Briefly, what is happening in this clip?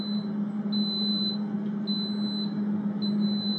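Bagotte air fryer running, its fan giving a steady low hum.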